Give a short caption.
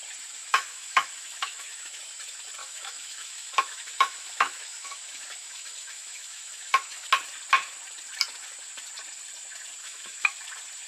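Wooden mallet driving a chisel into a bamboo pole to cut a mortise.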